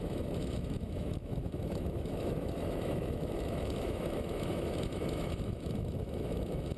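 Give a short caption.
Motorcycle riding at road speed: a steady rush of engine and wind noise.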